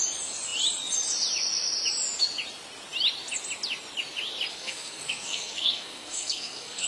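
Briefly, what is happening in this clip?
Forest ambience: birds giving many quick, high, downward-sliding chirps, over stretches of steady high buzzing trills from insects or birds.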